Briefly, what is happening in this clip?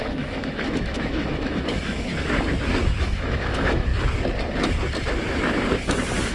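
Mountain bike being ridden downhill: wind buffeting the helmet camera's microphone over the rumble of tyres on dirt, with frequent clicks and knocks from the bike rattling over rough ground.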